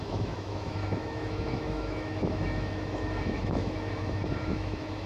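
Passenger train running at speed, heard from inside the coach at an open window: a steady rumble and hum, with two sharp clicks near the middle.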